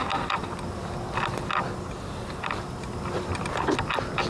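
Footsteps and brush rustling as a person pushes through dense undergrowth: irregular sharp crackles and rustles, clustered a few at a time.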